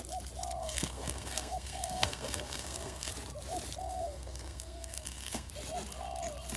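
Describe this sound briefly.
Plastic crinkling and crackling with sand scraping as hands work around a plastic-wrapped root ball and dimpled plastic sheeting.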